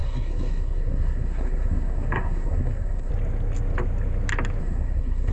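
Fishing boat's engine running steadily with a low rumble and a steady hum, with two brief sharp clicks about two and four seconds in.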